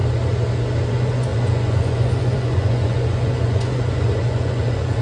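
A kitchen fan running steadily, a constant whirring hiss over a low hum, with a couple of faint ticks.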